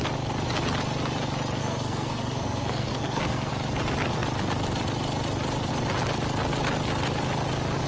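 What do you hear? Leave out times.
Cruiser motorcycle engine running steadily at road speed, heard close up from the handlebars.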